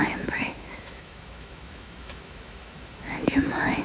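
A woman whispering softly in two short phrases, one at the start and one near the end, with a few faint clicks in between.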